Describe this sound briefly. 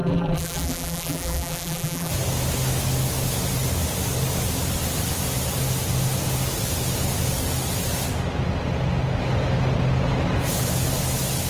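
Spray gun hissing as it atomises waterborne basecoat in two passes.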